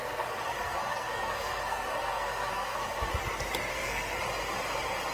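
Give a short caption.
Steady rushing machinery noise with a few faint clicks.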